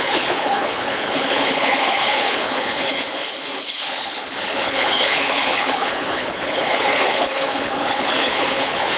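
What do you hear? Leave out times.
A long freight train of autorack cars rolls past on a curving steel girder bridge: a steady rumble of wheels on rail with sustained squealing tones and scattered clicks as the wheels cross rail joints.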